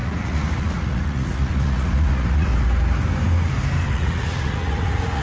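Steady low background rumble with a faint hiss, cutting off abruptly near the end.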